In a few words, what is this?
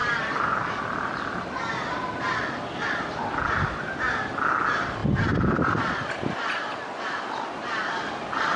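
animal call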